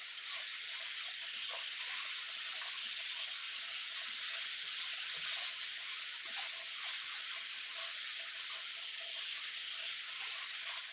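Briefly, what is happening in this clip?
Beef rib meat sizzling on a hot iron griddle, a steady loud hiss.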